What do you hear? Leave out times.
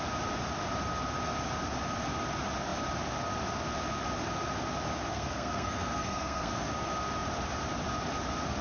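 Steady running noise heard from inside a bus moving through a road tunnel: engine and tyre noise that the tunnel walls make into a continuous roar.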